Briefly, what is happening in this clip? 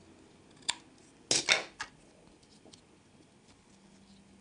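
Steel scissors snipping the thread end and clicking as they are handled, in a few short sharp bursts.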